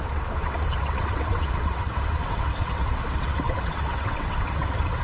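Small brook trickling steadily over rocks.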